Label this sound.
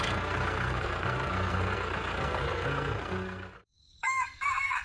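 rooster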